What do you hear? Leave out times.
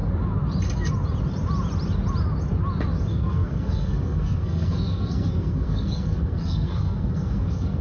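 Outdoor ambience: a steady low rumble with faint, scattered bird calls, perhaps crows, and a few brief clicks.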